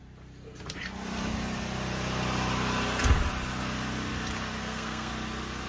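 A door latch clicks about a second in, and the steady drone of a Predator 9000 portable generator running under household load grows much louder and stays even. A single brief low thump comes near the middle.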